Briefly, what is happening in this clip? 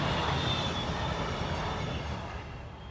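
A Class 66 diesel-electric locomotive, with its two-stroke V12 engine, approaches and passes at speed.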